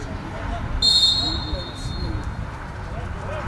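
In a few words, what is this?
referee whistle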